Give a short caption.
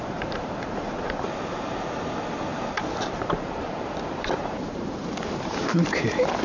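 Handling noise from a camera rig being moved and re-aimed: scattered clicks and knocks over a steady background hiss.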